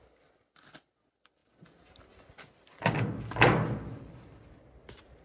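A brief, loud burst of rustling and thudding about two and a half seconds in, with a second peak just after, then a few faint clicks.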